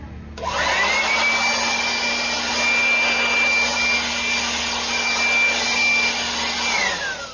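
Jakmister handheld electric air blower switched on about half a second in, its motor whining up to a steady high pitch over a loud rush of air as it blows dust off concrete. Near the end it is switched off and the whine falls away as the motor spins down.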